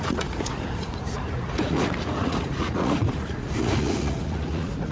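Gear being loaded into an SUV's cargo area: a duffel bag and cardboard airbed boxes set down and shifted, giving a few short knocks and thumps, the loudest about three seconds in.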